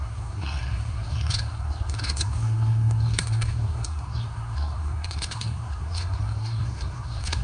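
One-handed drawknife shaving bark off a dry ash branch: short, crisp scraping strokes, irregularly spaced about one or two a second, over a steady low hum.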